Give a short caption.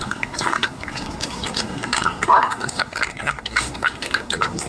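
Senior Kelpie–German Shepherd mix eating raw meat from a ceramic bowl: a steady run of wet smacks, chewing and licks as her tongue laps the bowl.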